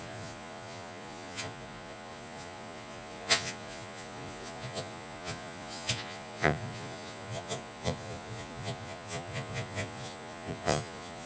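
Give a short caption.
Irregular sharp clicks and taps of a small precision screwdriver and little metal and plastic parts being handled on an opened Sony Xperia Z5 Compact's chassis, as its screws and inner plastic frame come out.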